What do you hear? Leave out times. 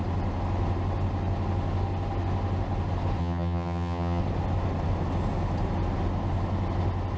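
A 1964 Volkswagen Beetle's 1500cc air-cooled flat-four engine running steadily, heard from inside the cabin with a strong low drone.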